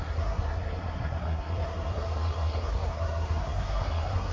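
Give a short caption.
Union Pacific diesel locomotives, three units leading an autorack train, moving past at low speed with their engines running in a steady, deep rumble.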